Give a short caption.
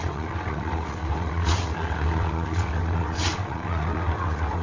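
Small drum concrete mixer running with a steady low hum.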